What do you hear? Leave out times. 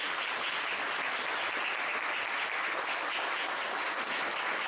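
Audience applauding steadily after a choir's performance.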